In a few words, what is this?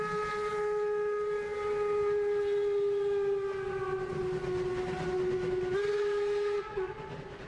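train whistle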